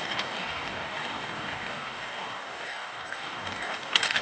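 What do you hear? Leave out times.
Mountain e-bike rolling down a dirt trail: a steady rush of tyre and trail noise.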